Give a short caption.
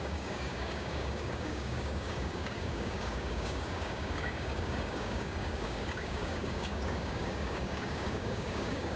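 Freight train of CN covered hopper cars rolling past at a steady pace: a continuous low rumble of steel wheels on the rails.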